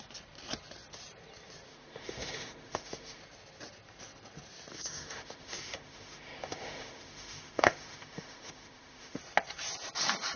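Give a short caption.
Origami paper rustling and crackling as it is folded and creased by hand.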